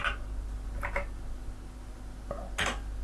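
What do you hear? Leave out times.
Scattered clicks of a computer mouse and keyboard, about eight separate clicks at irregular intervals, over a faint steady low hum.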